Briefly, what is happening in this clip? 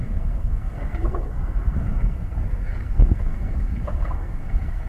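Muffled underwater rumble and water noise picked up by a camera held just below the surface.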